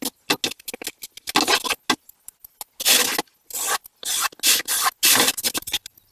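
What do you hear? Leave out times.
Felt-tip marker rubbing across a board as letters are written, in short scratchy strokes with silent gaps between.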